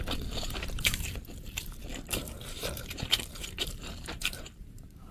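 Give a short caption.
Close-miked eating sounds: wet chewing and biting into a jumbo meatball and mushrooms coated in thick spicy sauce, with many short smacks and clicks. Now and then a spoon or chopsticks scrape the glass bowl.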